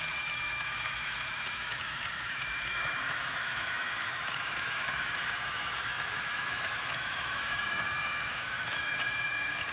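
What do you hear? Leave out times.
HO scale model freight cars rolling past on the track: a steady rolling hum with many small, irregular clicks from the wheels on the rails.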